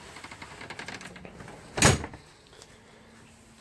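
Shuffling and rustling of someone taking off their shoes at a trailer's entry steps, then one sharp thump about two seconds in, followed by a faint steady hum.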